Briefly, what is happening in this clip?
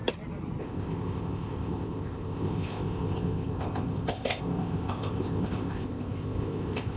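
Irregular sharp clinks and scrapes of a steel spoon against steel pots and bowls as chickpea curry is ladled out, over a steady rumble of street traffic and nearby voices.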